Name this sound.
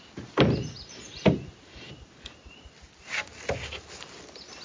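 wood panel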